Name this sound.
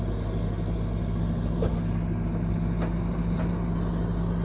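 engine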